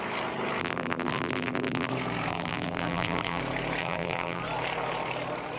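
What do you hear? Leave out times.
Aerobatic propeller plane's engine droning overhead.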